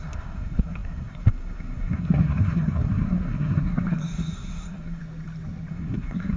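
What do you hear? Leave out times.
Scuba breathing heard underwater.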